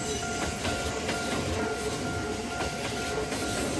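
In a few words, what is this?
crossing bell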